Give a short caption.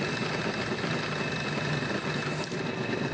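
Small motor on a miniature model tractor driving its post-hole auger.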